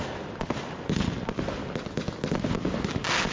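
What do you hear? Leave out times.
Professional fireworks display: a continuous barrage of aerial fireworks launching and bursting, many sharp bangs in quick succession.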